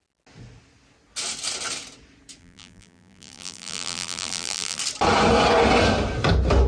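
Slices of bread laid on a foil-lined toaster oven rack, with rustling and clicks. The metal rack and door are then handled and the door is shut: a loud scraping clunk about five seconds in, followed by a few small clicks.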